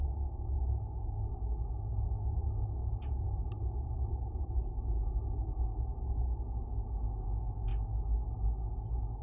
Rytmečio g., Karkiškės, Lithuania - Water tower ladder drone
Dual contact microphone recording of the metal ladder of a water tower. Wind, general ambience and occasional traffic sounds are resonating and blending into a low frequency drone.